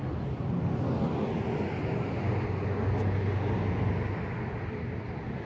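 A car's engine running as it drives past close by: a low hum and road noise that swell about half a second in and fade over the last couple of seconds.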